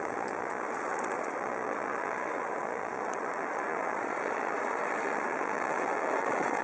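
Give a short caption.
Road traffic at a snow-covered crossroads: a steady wash of vehicle tyres on the snowy road.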